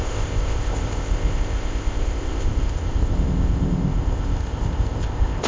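Wind buffeting a bike-mounted GoPro's microphone, with road rumble, while cycling. Two sharp knocks close together near the end.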